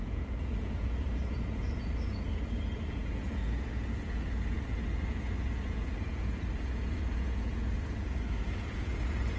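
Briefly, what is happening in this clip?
Steady low outdoor background rumble with no distinct events, lying mostly in the bass, with a few faint high chirps.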